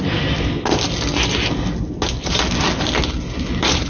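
Plastic wrap being crinkled and torn off a small cardboard box, fairly faint, with two sharp clicks: one about a second in and one near the end.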